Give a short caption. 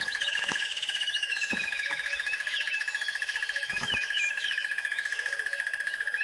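Birds chirping and calling over a steady, rapidly pulsing high trill, with a few soft low thumps scattered through.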